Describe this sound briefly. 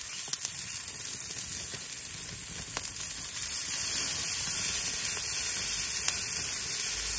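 Chicken grilling over a fire, sizzling with a steady hiss and scattered crackles and pops.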